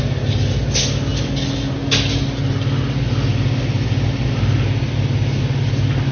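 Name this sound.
car engine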